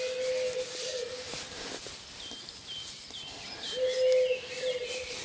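Small birds chirping faintly, with a run of short, slightly falling chirps in the middle. A low steady hum comes and goes twice.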